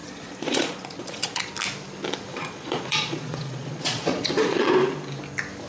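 Crockery clinking and tapping as a white plate and a small sauce bowl are handled with pieces of boiled chicken: a dozen or so sharp separate clicks, the loudest about five seconds in, over a faint steady low hum.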